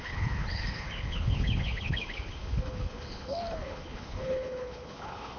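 Mourning dove giving its perch coo: a low first coo that rises and falls, then two steady coos, the two-note ending the local doves use. Before it another small bird sings a quick series of high chips, over a low rumble in the first half.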